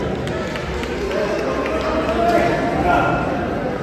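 Voices of spectators around the mat calling out and talking over one another in a large hall, with no clear words.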